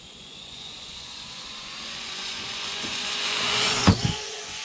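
Arrma Typhon V4 6S brushless RC buggy running flat out toward the ramp, its motor and drivetrain whine growing steadily louder. About three and a half seconds in there is a sharp double thump as it hits the ramp, and then the whine drops in pitch as the car launches away.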